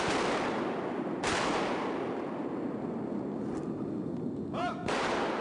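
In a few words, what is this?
shotgun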